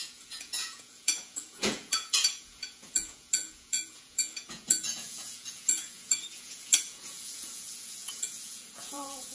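A metal fork clinks and scrapes against a bowl over and over as a child digs into pasta, in quick irregular strikes for about seven seconds. After that a steady hiss is left, and near the end there is a brief voiced hum.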